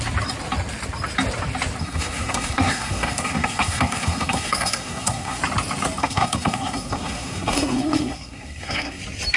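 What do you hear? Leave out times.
Draft horse team hitched to a log arch.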